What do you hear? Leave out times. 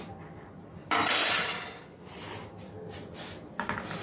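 Dry roasted lentils, curry leaves and red chillies are scooped with a metal slotted spoon from a steel plate into a steel mixer-grinder jar: a series of separate rattling scoops as the grains hit the jar and the spoon scrapes the plate.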